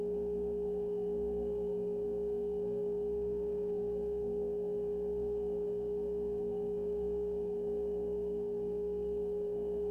Sound effects > Objects / House appliances
MACHAppl Brazil-Machines, Appliances, Refrigerator, fridge, loud hum, light frequency, interior, Apartment, Rio de Janeiro, Zoom H6, contact mic BF mono
Sound recorded on Zoom H6 with a handmade contact microphone of a refrigerator at night, approximately 1 a.m. There's a constant, high frequency beep and a weak hum, both constant noises.